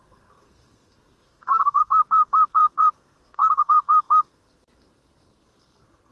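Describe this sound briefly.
Zebra dove (perkutut) cooing: about eight phrases, each a rapid run of staccato notes, separated by short pauses.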